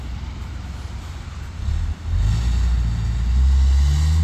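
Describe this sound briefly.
Heavy diesel tipper truck towing a dog trailer, pulling away from a roundabout.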